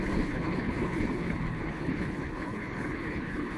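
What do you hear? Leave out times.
Vehicle engine heard from an onboard camera, revving up and easing off again and again under a rumble of wind and ground noise.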